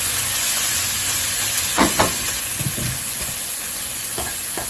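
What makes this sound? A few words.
frying onion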